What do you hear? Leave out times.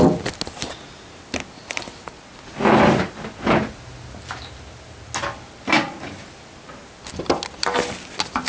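Handling noise from a video camera being set down and adjusted on a desk: scattered knocks, clicks and rustles with quiet gaps between them.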